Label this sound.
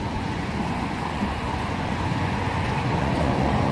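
ambient noise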